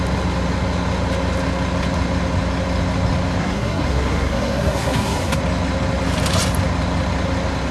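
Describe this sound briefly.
A Mack MR garbage truck's diesel engine held at raised revs to drive the Leach rear-loader's packer hydraulics.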